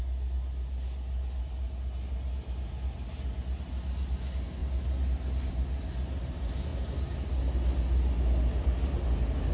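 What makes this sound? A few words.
freight train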